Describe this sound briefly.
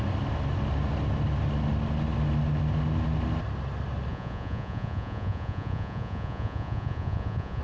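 Heavy emergency-vehicle diesel engines idling steadily.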